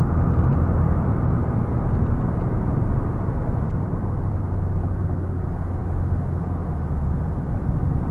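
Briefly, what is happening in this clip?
Ford Fiesta (80 PS) heard from inside the cabin at speed: the engine pulls under steady tyre and road noise.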